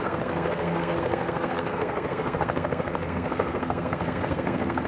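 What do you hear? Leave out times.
Helicopter running, its rotor blades chopping in a rapid, even beat over a steady engine hum.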